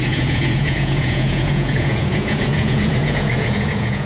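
A car engine idling steadily with a low, even rumble, easing off slightly near the end.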